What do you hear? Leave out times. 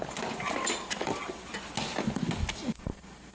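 Scattered sharp knocks and scuffs of a boy running across a paved driveway with a basketball toward a hoop.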